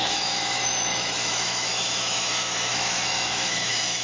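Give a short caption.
Cabinet table saw running and ripping wooden boards along the fence, a loud steady machine noise.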